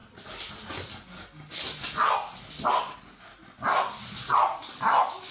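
A dog barking: a run of about five short barks starting about one and a half seconds in.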